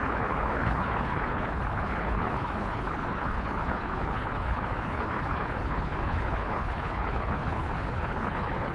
Antwerpsesteenweg, Gent, België - N70 Traffic
[Zoom H4n Pro]
Gent, Belgium, 3 February, 17:48